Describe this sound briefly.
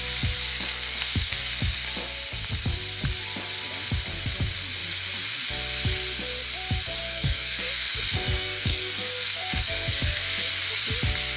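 Sliced pork frying in a hot wok, with a steady sizzle throughout.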